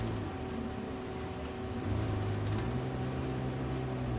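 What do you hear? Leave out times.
Alexander Dennis Enviro200 bus's diesel engine and automatic gearbox heard from inside the passenger saloon.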